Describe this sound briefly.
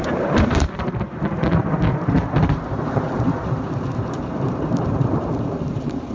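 Thunder clap.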